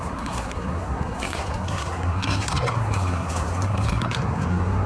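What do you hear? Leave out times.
Small river waves lapping and splashing against the bank, over a steady rumble of traffic crossing a bridge.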